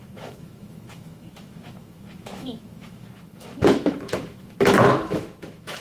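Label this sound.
footsteps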